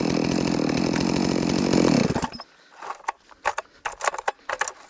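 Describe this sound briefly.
Holzfforma G660 92cc two-stroke chainsaw running steadily.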